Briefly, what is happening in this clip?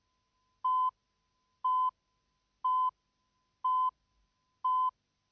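Video countdown leader beeps.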